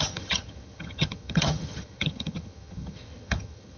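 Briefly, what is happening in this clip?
Plastic Lego bricks clicking and knocking as they are handled and pressed onto a baseplate: a handful of sharp clicks at irregular intervals.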